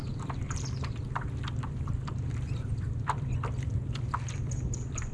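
Steady low rumble with irregular light clicks and taps, a few a second, as a hooked speckled trout is reeled in on rod and reel from a kayak.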